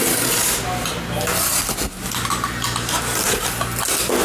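Cardboard scraping and rubbing as tightly packed card boxes are worked against the walls of a cardboard shipping case, with a few light knocks of handling.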